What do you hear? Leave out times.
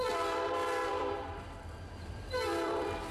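Norfolk Southern EMD SD40-2 diesel locomotives, with their 16-cylinder two-stroke engines, passing slowly.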